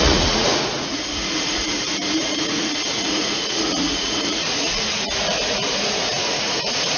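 Handheld pneumatic air tool running steadily on aluminium aircraft skin: a continuous loud rushing hiss of air with a faint high whine.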